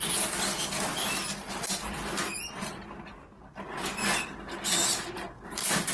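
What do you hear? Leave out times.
A savannah monitor shaking and thrashing a rat about on gravel substrate in a glass tank. The result is irregular rattling, scraping and knocking of gravel in flurries, with brief lulls.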